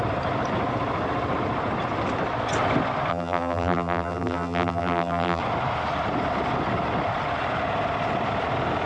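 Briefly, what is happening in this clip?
GasGas ES700 enduro bike's single-cylinder four-stroke engine running steadily on a trail ride, with a few sharp clicks and knocks scattered through it.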